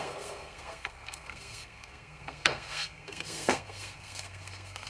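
Cardboard laptop packaging handled and shifted on a wooden desk: rustling and rubbing of the box, with small clicks. Two sharp knocks come near the middle, about a second apart, and are the loudest sounds.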